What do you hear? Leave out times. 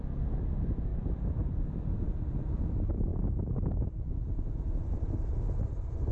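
Heavy wind rushing over the microphone while riding, with the Kymco Xciting 250i maxi-scooter's single-cylinder engine running steadily underneath at road speed.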